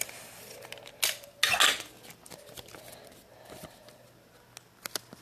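Paper and clear tape handled by hand: a few sharp clicks and one short rustling rip about one and a half seconds in, with soft crinkling between.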